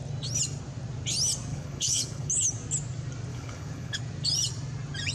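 Baby macaque crying: a run of about eight short, shrill squeals, each rising then falling in pitch, over a steady low hum.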